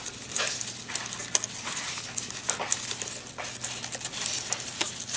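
Cardstock and paper handling: irregular soft clicks, taps and rustles as small paper embellishments are pressed into the compartments of a cardstock box, over a faint steady low hum.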